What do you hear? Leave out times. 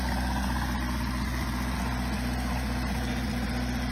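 MerCruiser 3.0L four-cylinder marine engine running on the ground out of the boat, idling steadily and loudly.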